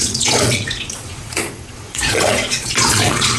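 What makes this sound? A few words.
bathtub water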